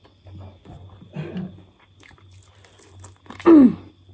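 Close-up chewing and biting of chicken pieces: wet mouth noises with small crunches and clicks. About three and a half seconds in, a short vocal sound falling in pitch.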